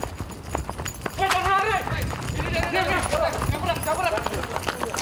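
Men's raised voices shouting over hurried footsteps and the scuffle of a struggle on the ground.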